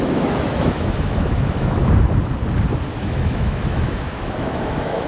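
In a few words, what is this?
ocean surf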